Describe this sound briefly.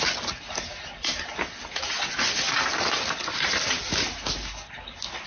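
Sheets of newspaper-style paper rustling and crinkling as a stack of pages is handled and leafed through, in irregular bursts with occasional small sharp clicks.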